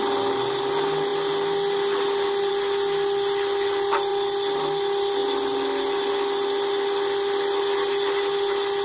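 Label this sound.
lathe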